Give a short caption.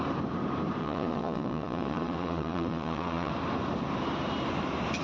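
Steady engine and tyre noise of highway traffic, heard from a moving vehicle.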